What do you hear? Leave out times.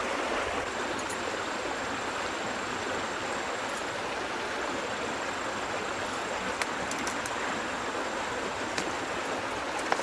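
Shallow rocky stream running over small cascades: a steady rush of water.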